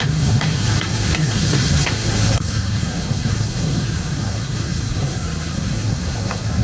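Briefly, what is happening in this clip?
Two metal spatulas scraping and clinking on a large flat steel pan as Pad Thai noodles are stir-fried, with a frying sizzle.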